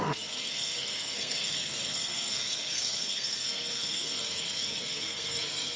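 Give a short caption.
Hammer blows on the steel of a pattern-welded sword blade at the anvil.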